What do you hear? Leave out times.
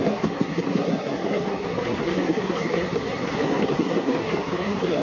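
Blue Indian Railways passenger coaches of an express running past at speed: a steady, loud rumble of steel wheels on rail, with the clickety-clack of the wheels over the rail joints.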